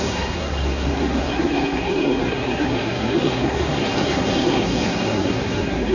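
Busy city street traffic: cars and buses passing on the road, a continuous rumble with some steady engine hum.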